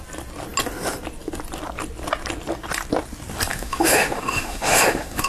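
Eating sounds: chewing, with chopsticks clicking against a ceramic rice bowl. From about three and a half seconds in come louder, longer noisy bursts as rice is shoveled from the bowl held at the mouth.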